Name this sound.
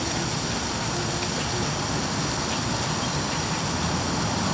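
ambient noise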